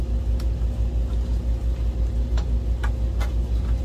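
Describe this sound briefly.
Scattered small clicks and taps of plastic parts, wires and connectors being handled inside an opened DLP projector, over a steady low hum.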